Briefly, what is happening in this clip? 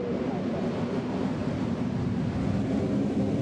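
Aircraft departing: a loud, low rumble of engine noise without a clear tone that grows slowly louder.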